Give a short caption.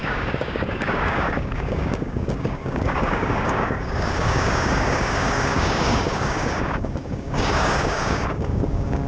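Wind rushing and buffeting the microphone of a skydiver's camera under an open parachute canopy, swelling and easing in gusts.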